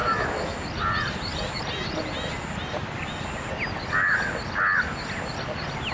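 Crows cawing four times, the last two calls louder and close together, over constant twittering of small birds and a steady high-pitched whine.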